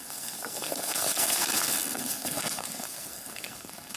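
Small bicycle tyres rolling and skidding over a dirt trail strewn with dry leaves and twigs: a rush of noise with many small crackles that swells about one and a half seconds in as the bike passes close, then fades.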